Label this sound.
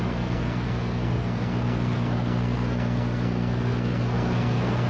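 tape hiss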